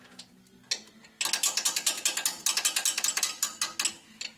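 Hand ratchet clicking as a nut on a newly fitted front shock absorber is run down. A few single clicks come first, then a fast, even run of clicks starts about a second in and stops shortly before the end.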